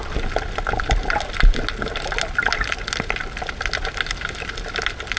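Seawater heard underwater through a GoPro camera's housing: water moving and bubbling, with a constant scatter of small crackling clicks and one louder bump just under one and a half seconds in.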